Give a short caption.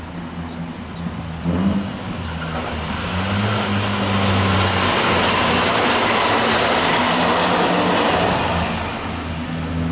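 A JR Kyushu electric train passing by on the track.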